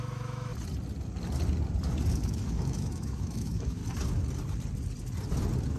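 Vehicle noise: a steady engine hum that breaks off suddenly about half a second in, followed by an uneven low rumble.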